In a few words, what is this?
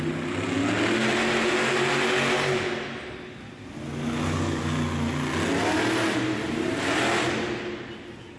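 monster truck engine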